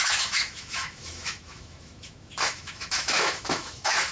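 Bubble wrap crinkling and rustling as it is pulled off a wrapped glass bottle by hand. The crackle comes in short spells, with a quieter lull of a second or so in the middle.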